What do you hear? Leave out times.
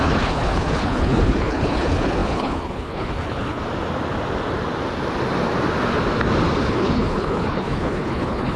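Steady wash of surf breaking on a sandy beach, with wind noise on the microphone.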